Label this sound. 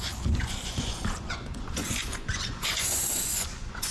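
spray bottle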